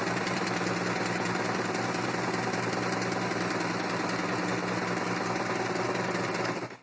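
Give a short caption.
Electric household sewing machine stitching cloth at a steady speed.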